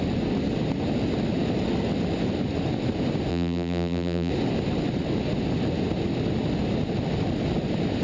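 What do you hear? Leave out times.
Steady, loud rush of wind buffeting an onboard camera's microphone, mixed with the running noise of a high-speed roller coaster train as it races along the track.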